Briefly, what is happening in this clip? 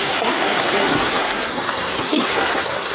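Fast river current rushing steadily.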